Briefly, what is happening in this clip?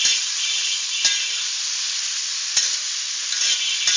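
Metal spatula scraping and clacking against an aluminium wok as sliced onions and green chilies fry in oil with a light sizzle.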